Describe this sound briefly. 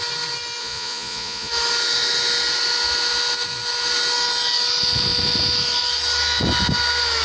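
Small high-speed rotary tool whining at a steady pitch, with a hiss as it cuts through component leads on a circuit board.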